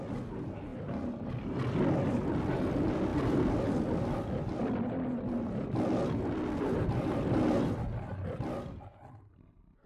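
Lions roaring, loud overlapping roars one after another for about eight seconds, then dying away just before the end.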